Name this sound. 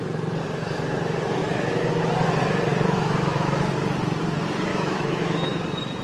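engine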